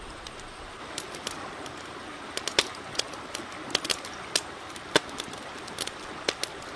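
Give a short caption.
Pot of sour fish soup at a rolling boil: a steady bubbling hiss.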